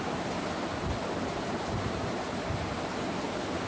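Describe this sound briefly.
Steady rushing background hiss with no distinct events.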